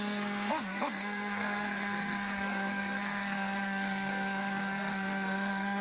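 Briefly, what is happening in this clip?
Small nitro RC buggy engine (Tekno EB48 2.0 with an Alpha Dragon engine) idling with a steady high buzz.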